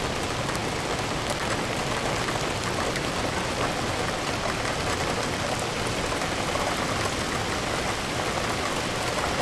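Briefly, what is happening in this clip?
Rain falling: a steady hiss with scattered faint drop ticks.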